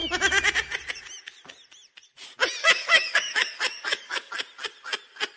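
Laughter: a quick run of 'ha-ha' pulses, a short pause, then a longer, louder run of about five laughs a second.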